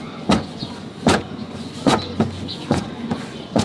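Paratha dough being slapped and pressed against an oiled flat steel counter as it is stretched thin: a series of about seven sharp slaps at uneven intervals, the loudest near the end.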